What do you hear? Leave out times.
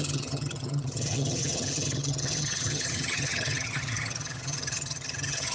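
Wood lathe running with a steady motor hum while a gouge cuts into a spinning almond tree root ball, giving a loud, rough cutting noise in stretches with two short breaks as the tool comes off the wood.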